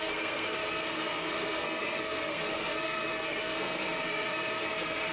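C6151 lathe running under power: a steady machine whine with several held tones over an even hum.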